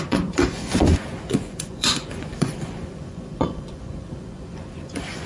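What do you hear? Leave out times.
De'Longhi automatic bean-to-cup espresso machine running through a brew cycle.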